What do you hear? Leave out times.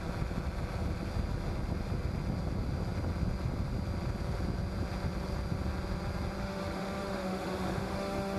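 DJI Phantom quadcopter's four electric motors and propellers running steadily, picked up by the camera on board, with a heavy rumble of prop wash and wind.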